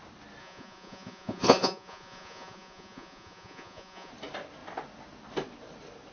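Sharp metallic clinks and knocks, a cluster of them about one and a half seconds in and a few lighter ticks later on: blacksmith's tongs and the red-hot billhook blade being handled just before the oil quench.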